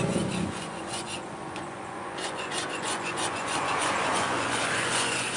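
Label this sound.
paint scraper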